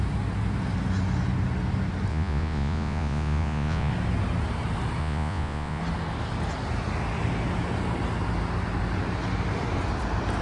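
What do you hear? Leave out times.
Road traffic on an adjacent two-lane road.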